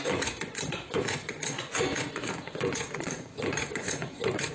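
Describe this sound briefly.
Hydraulic trolley jack being pumped slowly up to full height.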